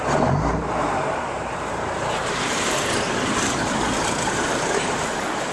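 Mack Thermodyne diesel engine of a 1959 Mack B61T idling steadily, warming up after a cold start.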